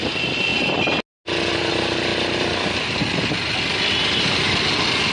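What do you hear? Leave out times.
Road traffic heard from a moving vehicle: engine and tyre noise in three short cuts, separated by brief silences.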